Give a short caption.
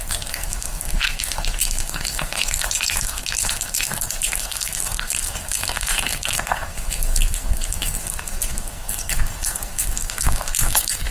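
A Pomeranian chewing and crunching a crispy air-fried chicken cheese cutlet, with a rapid run of sharp crackling crunches.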